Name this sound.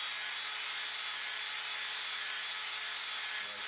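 rotary tool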